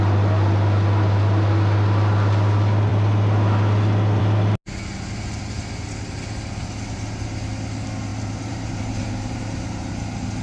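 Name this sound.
tractor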